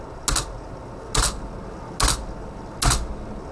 Sound effects > Objects / House appliances
CMPTKey-Blue Snowball Microphone, CU Space Bar Nicholas Judy TDC
Pressing a space bar on a keyboard.
keyboard, space-bar, Blue-brand, Blue-Snowball